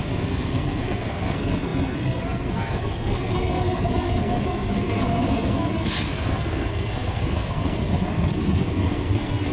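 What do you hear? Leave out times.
Electric multiple-unit (EMU) suburban train approaching and passing close by at speed.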